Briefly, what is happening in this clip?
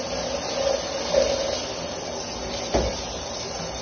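Handheld shower head running, water spraying steadily into a bathtub to rinse out a plastic pancake batter dispenser.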